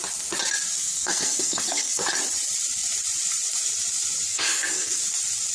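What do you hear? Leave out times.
Chopped onion, carrot and cauliflower sizzling in hot oil in a non-stick kadai, a steady high hiss. Short clicks and scrapes run through it as the cauliflower is tipped in and the vegetables are stirred against the pan with a wooden spatula.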